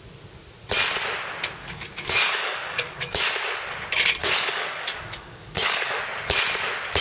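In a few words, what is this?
rifle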